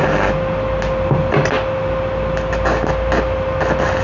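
Stick arc welding with a Lakoni Falcon 120e inverter welder set to 100: the arc crackles in irregular snaps over a steady high hum. The repaired welder is striking and holding an arc normally again.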